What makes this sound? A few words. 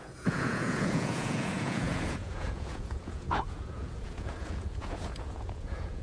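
petrol fire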